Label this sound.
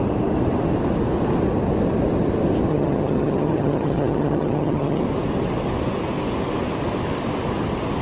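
river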